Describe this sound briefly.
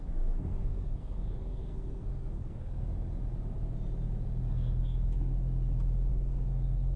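Hyundai Creta heard from inside the cabin, driving slowly over a rough dirt street.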